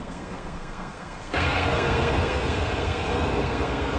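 Steady aircraft noise from the short film's soundtrack, played over the hall's speakers, cutting in suddenly about one and a half seconds in and holding loud and even.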